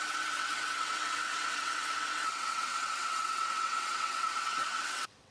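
Electric blow dryer running steadily: a rush of air with a high motor whine that dips slightly in pitch about two seconds in, then cuts off suddenly near the end.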